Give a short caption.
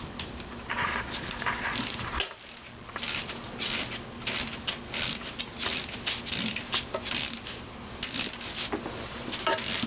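Hand ratchet and socket clicking and clinking against metal while the speed sensor bolts on a 4L80E transmission case are undone.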